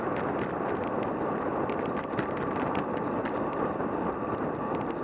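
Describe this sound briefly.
Road bicycle riding fast, heard through a bike-mounted camera: steady wind and tyre-on-asphalt noise with frequent small clicks and rattles.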